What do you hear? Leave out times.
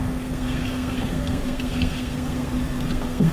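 Fishing reel cranked in two short stretches as a hooked small striped bass is fought up to the kayak, with a few light splashes and knocks of the fish at the surface.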